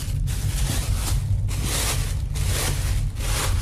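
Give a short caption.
Thin plastic bag rustling and crinkling in a run of short crackles as it is pulled off a glass wine bottle, over a steady low rumble.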